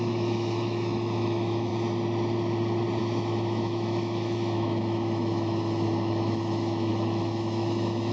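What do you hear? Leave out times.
New Holland TM155 tractor's six-cylinder diesel engine running steadily under load while pulling a five-furrow plough through stubble: an even drone with a steady hum whose pitch holds nearly constant.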